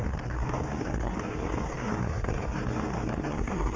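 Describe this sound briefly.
Wind buffeting the microphone of a camera clamped to the outside of a moving car: a steady, loud rush with road noise underneath.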